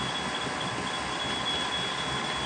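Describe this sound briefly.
Steady rush of noise aboard a motorboat under way, with a thin, steady high-pitched whine over it.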